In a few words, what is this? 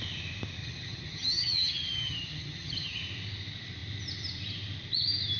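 chirping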